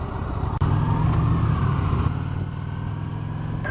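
Honda Shadow Aero 750's V-twin engine running under way, mixed with wind rumble on the mount camera's microphone. The sound breaks off abruptly about a second in and changes again near the end, where the footage is cut.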